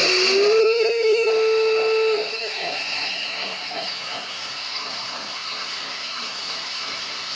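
Gauge 1 model DB class 03 steam locomotive's sound unit: a hiss of steam, then a whistle blast of about two seconds that steps up slightly in pitch just after it starts. Under it and after it, steady rhythmic chuffing as the locomotive runs with its train.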